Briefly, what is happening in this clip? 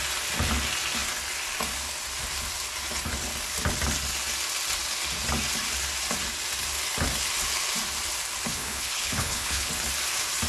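Sundae (Korean blood sausage) and vegetables sizzling over high heat in a frying pan, with a steady hiss.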